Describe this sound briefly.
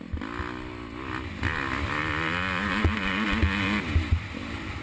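Dirt bike engine revving up and dropping back again and again as the rider accelerates and shifts through the gears, heard from a camera mounted on the bike, with a heavy rumble of wind and knocks from the rough ground underneath.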